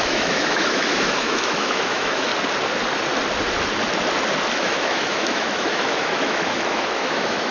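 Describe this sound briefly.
Small rocky creek running over stones in shallow riffles: a steady rush of water.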